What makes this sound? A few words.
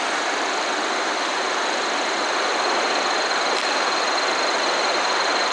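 insects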